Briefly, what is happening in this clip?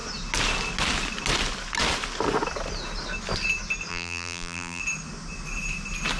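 Footsteps through dry forest leaf litter.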